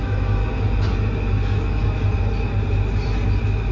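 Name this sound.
metro train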